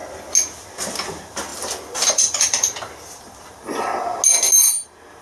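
Metal clinks and clicks of tools and fittings being handled on a turret milling machine head, with a short scraping rattle about four seconds in that ends in two sharp, ringing metallic clinks.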